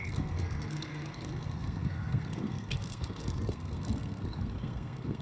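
Electric stand fan running, its air stream buffeting the microphone as a steady low rumble while two foil toy pinwheels spin in the draught.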